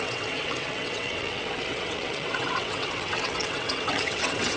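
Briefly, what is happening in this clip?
American Standard Cadet toilet with its original large tank flushing.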